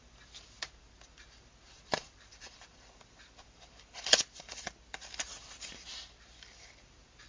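Cardboard eyeshadow palette box handled by hand: scattered taps and clicks, then a cluster of louder clicks and papery rustling about four seconds in as the box's end flap is pried open.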